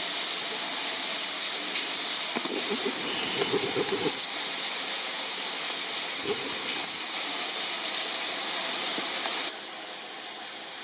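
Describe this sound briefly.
Steady rushing hiss of a waterfall pouring onto rocks.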